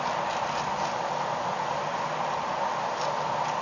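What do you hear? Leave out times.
Steady rushing roar of a glassblowing studio's gas burners and fans, with faint light clicks of the steel blowpipe rolling along the bench rails.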